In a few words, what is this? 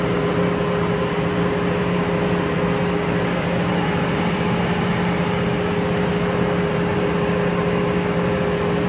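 machine hum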